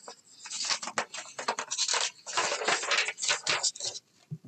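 Paper rustling as pages are handled: a dense run of short, dry rustles for about three seconds, thinning out near the end.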